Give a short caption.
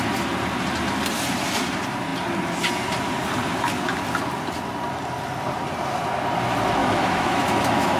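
Busy street ambience at a crepe stall.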